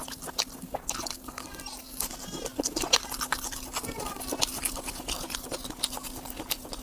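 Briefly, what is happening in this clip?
Close-miked chewing and biting of sauced fried skewer food, a spiral-cut potato among it: a steady run of short, sharp wet smacks and crunchy clicks. A faint steady hum sits underneath.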